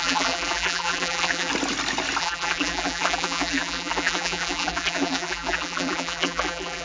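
Water in a plastic tub being stirred hard with a stick, a steady churning splash as the sedative solution is worked up into a froth.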